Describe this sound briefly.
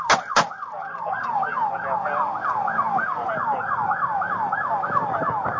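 Police car siren in a fast, rapidly repeating yelp, heard from inside the cabin over engine and road noise.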